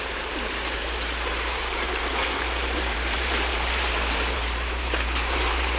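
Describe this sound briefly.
Steady rush of sea water.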